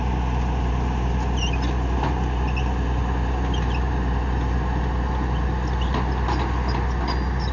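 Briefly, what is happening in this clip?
Diesel engine of a Tata Hitachi crawler excavator running with a steady low hum as the machine works its boom and bucket.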